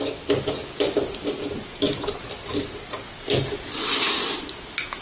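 Light clicks and rustling of a wire being handled and fitted into a stepper motor driver's pluggable screw-terminal block, with a few sharper clicks about half a second, two seconds and three and a half seconds in.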